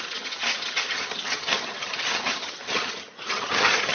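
A plastic bag of oven chips crinkling and rustling as a hand rummages in it, with many quick clicks as the chips knock together. There is a brief pause a little past three seconds.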